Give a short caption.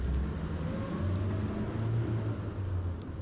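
A motor vehicle going past.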